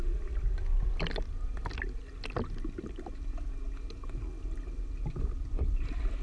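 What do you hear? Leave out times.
Water in a swimming pool heard from underwater: muffled sloshing, gurgling and bubbles from a swimmer moving close by, over a steady low hum.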